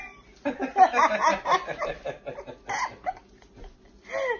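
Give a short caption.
A woman laughing heartily: a long run of laughs.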